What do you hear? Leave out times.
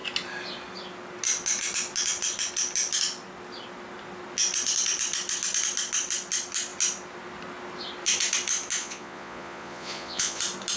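Ratcheting piston ring compressor being tightened with its key, the pawl clicking rapidly in four runs with a few single clicks before them. The band is squeezing the oiled piston rings into their grooves.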